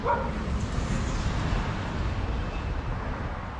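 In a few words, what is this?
dog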